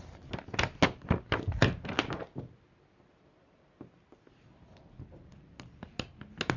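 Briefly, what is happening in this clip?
Heat transfer vinyl being weeded with a pointed weeding pick: scattered sharp clicks and crackles as the pick lifts the vinyl and the plastic carrier sheet flexes against the table.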